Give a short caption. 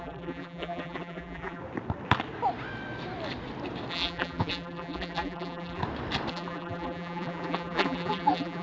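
A football being kicked and dribbled on a hard tarmac court, with scattered sharp knocks of ball touches and shoe scuffs.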